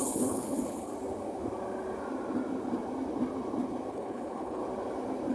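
South Western Railway electric multiple unit rolling slowly along the platform. A high-pitched wheel squeal fades out after about a second, leaving a steady rumble of the wheels and running gear.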